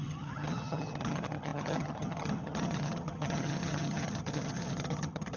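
Fireworks finale barrage: a rapid, continuous run of shell bursts with deep booms and crackling, one report after another with no gap.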